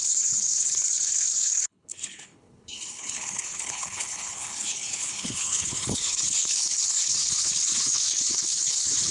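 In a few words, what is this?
toy train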